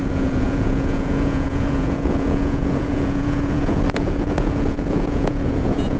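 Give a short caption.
Bajaj Pulsar NS200's single-cylinder engine running at a steady cruise, heard from the rider's seat, with wind rushing over the microphone.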